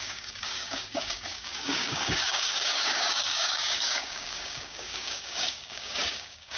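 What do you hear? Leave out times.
Clear plastic wrapping crinkling and rustling as a sneaker is handled in it and slipped back into its plastic.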